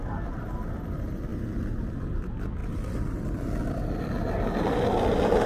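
City street ambience: a steady low traffic rumble, with a motor vehicle coming closer and growing louder over the last second or so.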